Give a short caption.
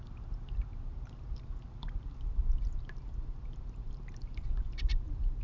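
Garden pot fountain bubbling, water welling up from its bubbler and spilling into the basin as a steady trickle, with short faint high ticks scattered through it.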